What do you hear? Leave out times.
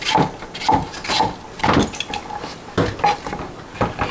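Hand peelers scraping the skin off apples in many quick, faint strokes.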